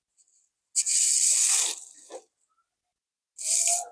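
Two bursts of scuffing, rustling noise as a person moves about: the first about a second in and lasting about a second, the second shorter, near the end.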